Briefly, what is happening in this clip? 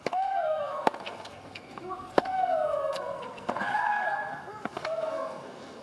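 Tennis rally: a serve and about five returns, each racket strike on the ball a sharp pop joined by a player's loud shriek that falls in pitch.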